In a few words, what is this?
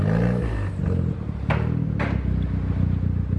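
car exhaust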